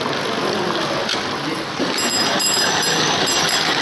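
G-gauge model train running over the track, with one sharp click about a second in. From about two seconds in a rapid, steady ringing chatter starts: the model grade crossing's pulse bell going as the train reaches the crossing.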